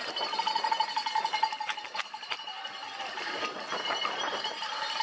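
Spectators' cowbells ringing beside a cyclocross course, a steady clanging for a couple of seconds and again near the end, over the rattle and tyre noise of the bike riding on grass.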